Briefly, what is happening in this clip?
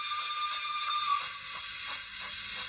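Rapido Hunslet 16-inch 0-6-0 saddle tank model locomotive's DCC sound decoder playing steam-engine sounds as it runs. Quiet chuffs sound under a loud hiss of steam.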